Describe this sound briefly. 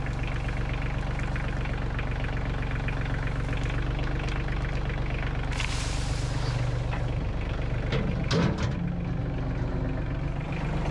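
Compact tractor engine running steadily as the tractor drives up with a loaded front-end loader bucket, growing gradually louder as it comes closer.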